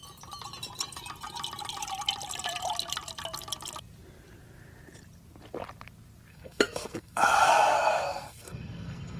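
Water pouring from a stainless-steel vacuum flask into a steel mug for about four and a half seconds, stopping abruptly. A few light clinks follow, then a short loud rushing noise about seven seconds in.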